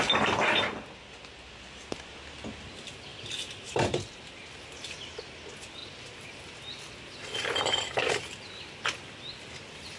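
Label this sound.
stones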